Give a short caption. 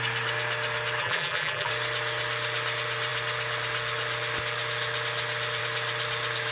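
American Flyer 290 toy steam locomotive's freshly serviced electric motor and gearing running steadily with the drivers spinning freely off the track, over a steady electrical hum.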